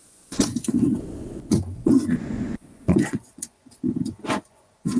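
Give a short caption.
Irregular rustling, tapping and clicking of small craft materials being handled.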